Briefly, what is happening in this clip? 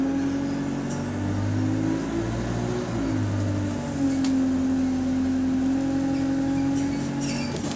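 A bus's diesel engine idling steadily, heard from inside the saloon.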